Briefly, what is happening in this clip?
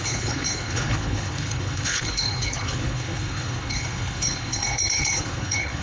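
Dry corn husks crackling and tearing as ears of corn are peeled by hand, in a string of short sharp crackles. A small bell-like clink sounds again and again at the same pitches.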